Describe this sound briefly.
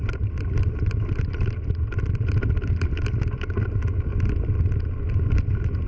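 Steady wind rumble on a helmet or handlebar camera microphone while riding a mountain bike over rough dirt, with tyre noise and a constant patter of small clicks and rattles from the bike.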